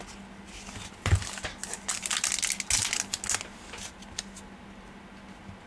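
A Topps baseball card pack wrapper being torn open and crinkled: a rustling, tearing burst about two seconds long, starting a little over half a second in, with faint ticks of card handling around it.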